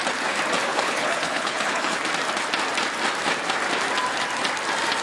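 Spectators applauding after a point in a badminton match, dense clapping with a few voices in the crowd.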